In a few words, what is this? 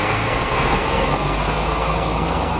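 bus engine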